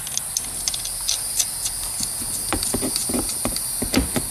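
Irregular metallic clicks and knocks of a socket ratchet working the 17 mm bolt on the side of a manual transmission shifter. The clicks are light at first and grow heavier and closer together about two and a half seconds in.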